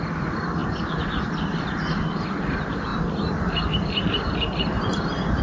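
Small birds chirping faintly over a steady low background noise, with a quick run of repeated high chirps about three and a half seconds in.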